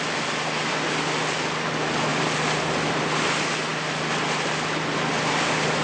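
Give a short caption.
Steady hum of a motorboat's engine running at an even speed, over rushing water and wind noise on the microphone.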